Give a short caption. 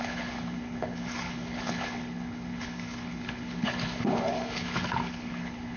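Crown daisy greens being dropped into a pan of hot water and turned with metal tongs to blanch them. A few sharp clinks of metal on the pan and bowl come over a steady low hum.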